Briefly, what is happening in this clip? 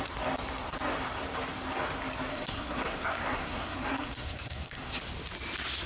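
A cat licking and chewing a soft treat off a plastic spoon: faint, quick wet clicks and smacks.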